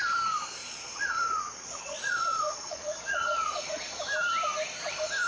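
Great barbet calling: a plaintive falling note repeated about once a second, with a quicker run of short lower notes beneath it. A steady high insect buzz goes on behind.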